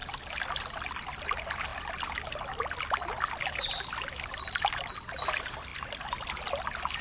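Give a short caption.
Outdoor ambience: a steady crackling hiss, over which short, rapid, high-pitched trills and chirps repeat in two spells with a lull between them.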